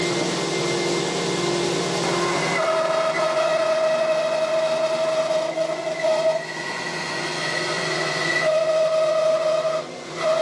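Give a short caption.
A bandsaw running with a steady whine as it rips maple boards into strips, with a dust extractor running alongside.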